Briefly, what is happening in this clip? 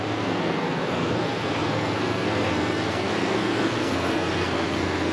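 Motor yacht running fast in rough water: a steady low drone of its diesel engines under the rush of the wake and bow spray, with wind buffeting the microphone.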